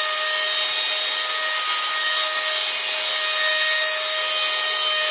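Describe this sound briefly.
A steady, even hiss that holds the same level throughout, with a faint hum of thin tones underneath.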